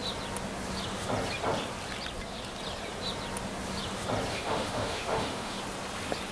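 Outdoor garden ambience with small birds chirping over and over and a few louder calls, fading out at the very end.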